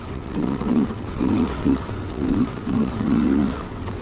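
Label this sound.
dirt bike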